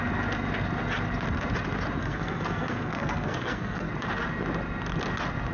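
Footsteps of someone walking briskly with luggage: a quick, irregular run of hard clicks, several a second, over a steady low hum.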